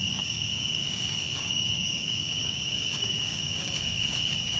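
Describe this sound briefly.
Night insect chorus.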